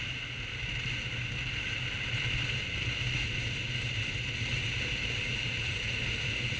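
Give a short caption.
BMW R1200GS boxer-twin engine running at a steady cruise with road and wind noise from riding.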